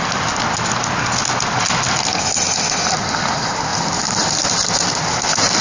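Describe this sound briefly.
Northwestern crow pecking sunflower seeds from a glass bowl.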